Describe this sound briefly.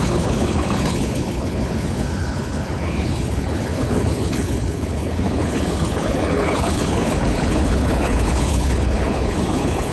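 Freight train cars (covered hoppers and tank cars) rolling past: steady wheel-on-rail rumble with a clickety-clack of wheels over the rail joints and, now and then, a faint squeal of wheels.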